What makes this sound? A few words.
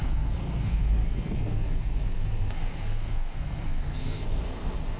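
car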